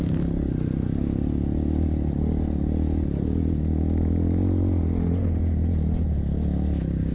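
Trail motorcycle engine running steadily while being ridden off-road, its pitch shifting a little with the throttle around the middle.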